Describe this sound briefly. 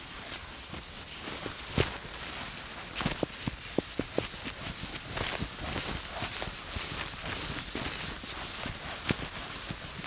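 Chalkboard eraser rubbing across a blackboard in repeated strokes, mixed with footsteps and scattered knocks.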